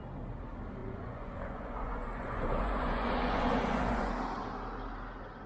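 A motor vehicle driving past on the street: traffic noise that swells to its loudest about halfway through and then fades away, over a steady low rumble of street traffic.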